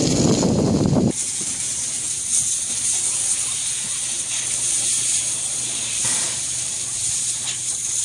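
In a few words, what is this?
wind noise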